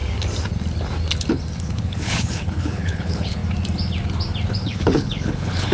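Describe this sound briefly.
Mukbang eating sounds: chewing and irregular small clicks and smacks, over a steady low rumble.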